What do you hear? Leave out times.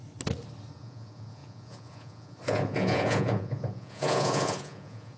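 Strap winches on a flatbed trailer being worked to tighten the load straps.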